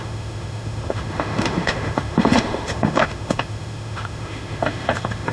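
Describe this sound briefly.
Pages of a paper instruction booklet being flipped by hand.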